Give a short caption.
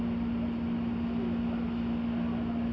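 A JR 201 series electric train standing at a station, with a steady low hum from its onboard equipment.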